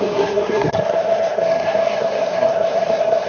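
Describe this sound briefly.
A woodworking power tool running steadily, a motor whine with a rough working noise over it.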